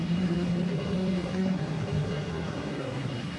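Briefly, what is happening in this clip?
Congested street traffic: car and motorcycle engines running as vehicles creep past.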